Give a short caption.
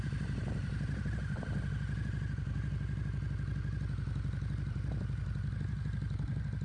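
Harley-Davidson V-twin motorcycle engine idling steadily.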